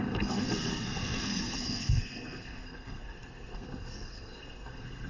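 A scuba diver's regulator breathing, heard underwater through the camera housing: the end of an exhaled bubble rumble, then a high hissing inhale lasting about two seconds. A low thump comes about one and a half seconds in, and the rest is quieter water noise.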